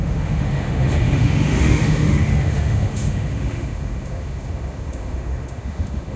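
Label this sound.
vehicle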